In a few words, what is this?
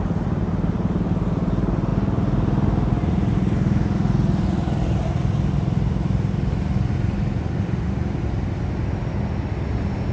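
road traffic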